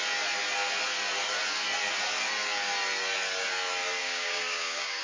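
Polaris 600 XLT three-cylinder two-stroke snowmobile engine running hard with no load on it (drive belt off the clutches). The revs sag slowly in the second half. The engine is deliberately overheated, its cylinder head at about 260–280°F.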